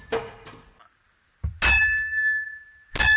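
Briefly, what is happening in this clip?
A baseball bat hitting a plastic surfboard fin seated in a clear polycarbonate fin box: five hard strikes, each with a sharp ringing ping, and a few lighter knocks between them. The blows knock the fin out of the box without breaking the box.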